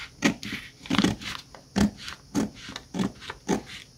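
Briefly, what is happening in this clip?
Scissors cutting into a paper sewing pattern along a dart line.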